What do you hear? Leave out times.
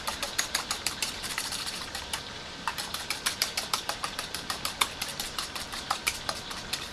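Gas wok burner and sizzling food in a wok make a steady background.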